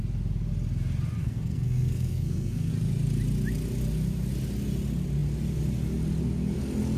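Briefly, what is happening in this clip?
Car engine heard from inside the cabin, running under load up a climbing road.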